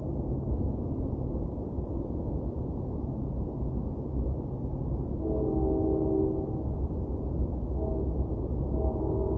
Sound effects > Vehicles
A train horn in the distance.